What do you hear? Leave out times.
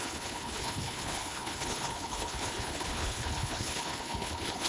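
Large powered wood saw running, with a steady whine over a fast, even mechanical rattle.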